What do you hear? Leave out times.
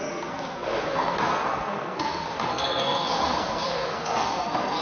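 One-wall handball rally: the rubber ball slapped by hands and smacking off the wall and floor several times, with players' shoes shuffling on the court, echoing in a large hall.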